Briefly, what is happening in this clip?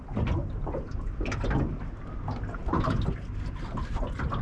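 Fillet knife cutting fish on a plastic cooler lid: irregular wet slicing, scraping and knocking.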